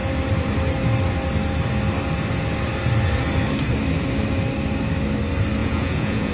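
Sawmill machinery running steadily, the saw and chain conveyors together making a loud, even drone with a constant hum.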